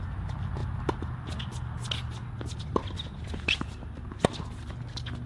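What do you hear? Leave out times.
Tennis rally on a hard court: sharp pops of the racket striking the ball and the ball bouncing, with shoes scuffing on the court surface between shots.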